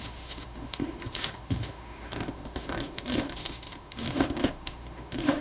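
Thin origami paper (kami) being turned over and folded by hand: faint, irregular rustling with small ticks and scrapes as the layers are pressed and creased.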